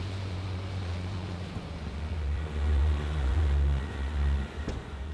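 Boston Whaler's outboard motor running at idle speed, a steady low hum over wind and water noise. About one and a half seconds in, the engine note drops lower and grows louder for a couple of seconds.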